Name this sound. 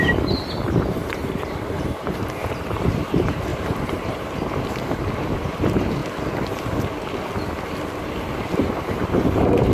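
wind noise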